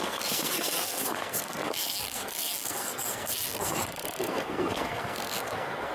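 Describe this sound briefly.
An angler playing a freshly hooked trout on a fly rod.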